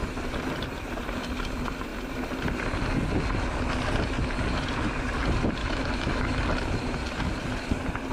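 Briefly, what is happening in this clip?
A bicycle rolling at speed over a rough dirt trail: tyre noise and the bike rattling over bumps, with wind rushing over the microphone.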